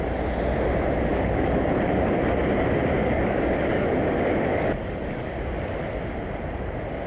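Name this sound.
ocean surf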